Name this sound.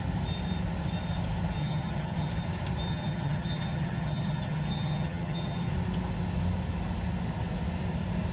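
combine harvester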